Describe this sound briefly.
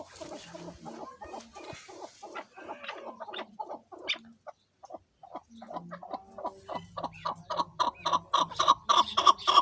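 Chukar partridges calling.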